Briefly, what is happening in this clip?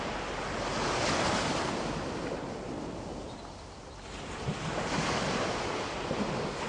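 Ocean surf.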